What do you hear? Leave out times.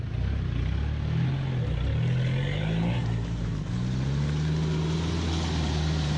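Four-wheel-drive engine revving up and down, its pitch rising and falling again and again.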